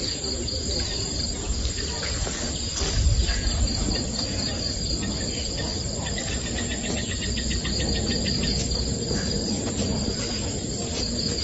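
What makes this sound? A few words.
insects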